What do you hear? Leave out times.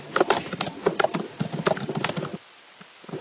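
Typing on a computer keyboard: a run of quick, irregular key clicks.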